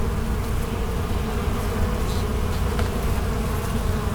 Sound effects > Natural elements and explosions
A swarm of wasps in a bush in Jamaica. Recorded on ZoomH5, the recording contains some handling noise which will need to be edited out.
bee, beehive, bees, buzz, buzzing, hive, insect, insects, swarm